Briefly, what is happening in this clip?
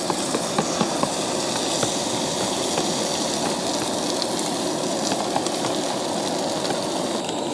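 Beaten eggs sizzling in a hot cast-iron skillet on a propane camp stove, a steady hiss with the burner running beneath it, and a fork or spatula now and then working the eggs in the pan.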